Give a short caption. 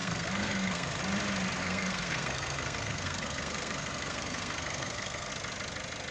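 Peugeot 308 HDi four-cylinder turbodiesel idling.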